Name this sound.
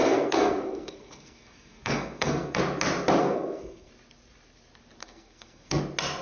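mallet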